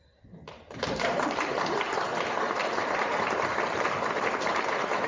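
Theatre audience applauding, breaking out suddenly about a second in and holding steady.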